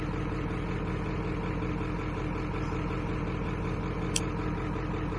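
An engine idling steadily, a low, even rumble; a single small click about four seconds in.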